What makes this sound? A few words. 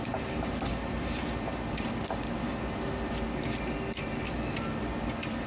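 pick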